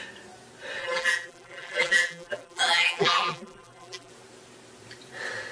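A woman sneezing: a few short hitching inhales about a second apart build up to one sharp sneeze about three seconds in, followed by a softer breath.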